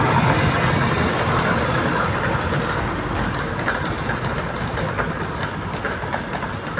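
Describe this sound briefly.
Tabby kitten crunching dry kibble from a plastic bowl.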